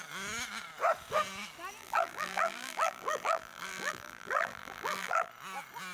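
Dogs barking repeatedly, about eight short sharp barks, as they chase a radio-controlled buggy. Underneath runs a low tone that rises and falls in pitch.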